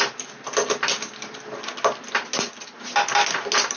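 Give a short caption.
Irregular metallic clicks and clinks of a socket wrench and steel parts against the aluminium crankcase of a Honda CBR250 MC22 engine as it is reassembled by hand.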